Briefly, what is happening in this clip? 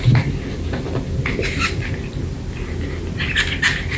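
Two Yorkshire terrier puppies tussling and tugging at a toy on carpet: faint scuffling and light clicks.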